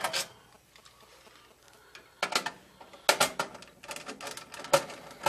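Sharp clicks and metal taps from a screwdriver and screws against the sheet-metal mount as a furnace control board's mounting screws are taken out. They come in short clusters, after a quiet stretch of about two seconds near the start.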